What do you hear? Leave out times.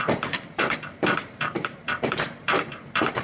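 Sneakered feet landing on a tiled floor during jumping jacks.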